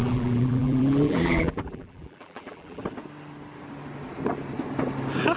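Mk6 Volkswagen GTI's turbocharged four-cylinder engine, heard from inside the cabin, climbing in revs under acceleration for about a second and a half. The throttle then lifts and the engine drops off with a string of sharp crackles from the exhaust on overrun, the pops-and-bangs of its stage 2 tune with downpipe. From about three seconds in, the engine settles back to steady running.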